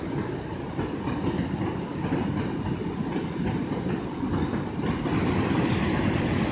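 Fast-flowing river water rushing, a steady noisy wash that grows brighter and a little louder about five and a half seconds in.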